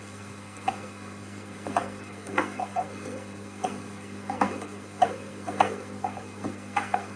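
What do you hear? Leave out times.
Irregular clicks and ticks of a computer mouse.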